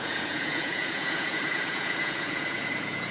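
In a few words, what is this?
diesel engine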